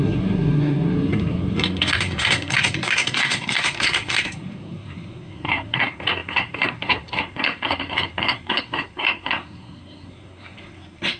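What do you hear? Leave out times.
Metal workshop noises while rebuilding a car ball joint in a vise: scattered sharp metal clicks.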